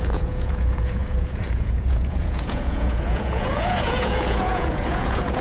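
Boomracing D90 radio-controlled scale crawler's electric motor and gearbox whining steadily as it crawls over loose gravel, with scattered clicks of stones under the tyres and a low rumble throughout.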